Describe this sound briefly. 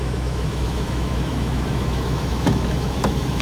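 Steady low hum of an idling car engine.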